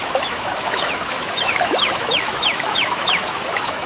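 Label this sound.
river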